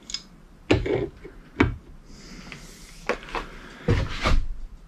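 Steel wrenches clinking and knocking against the tie-rod fittings of a steering cylinder as they are set on to tighten the tie rods: a few separate metallic clicks, with a short cluster of knocks near the end.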